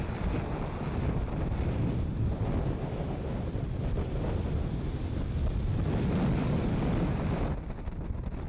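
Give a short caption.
Strong wind buffeting the microphone, mixed with the rush of choppy sea and the ferry's bow wave breaking against the hull.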